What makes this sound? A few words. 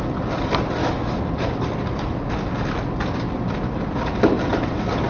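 room ambience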